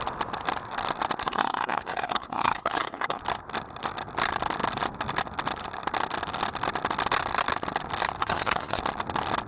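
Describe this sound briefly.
Steady rushing noise of a bicycle in motion, with many small crackles running through it and no break.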